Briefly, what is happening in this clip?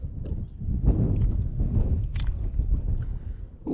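Footsteps over shell-strewn rocks.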